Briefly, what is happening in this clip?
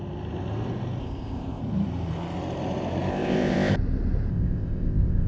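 Mercedes-Benz GLS 580's 4.0-litre biturbo V8 running as the SUV drives through soft sand, with a hiss that grows as it comes closer.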